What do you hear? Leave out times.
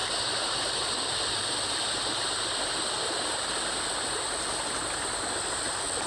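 Shallow creek running over gravel and stones: a steady rush of water, with a steady high-pitched whine over it.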